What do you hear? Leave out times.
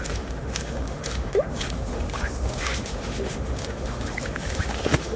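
Small river waves lapping and slapping against the bank and driftwood at the water's edge, with irregular little splashes and drips.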